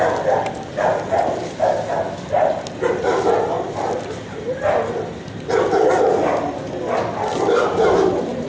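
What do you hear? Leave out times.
Shelter dogs barking and yipping in repeated bursts, almost without a break.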